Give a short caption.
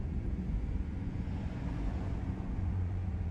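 Dodge Charger R/T's Hemi V8 under hard driving: the engine pulls up in pitch several times and eases off between pulls.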